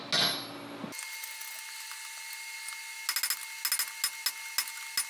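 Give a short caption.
Hammer blows on the top die of a blacksmith's guillotine fullering tool, driving the dies into a bar of red-hot steel to fuller both sides at once. The ringing metal strikes come singly and in quick runs.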